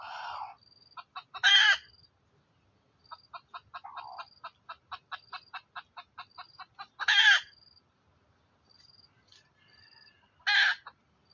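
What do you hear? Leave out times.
Red junglefowl calling.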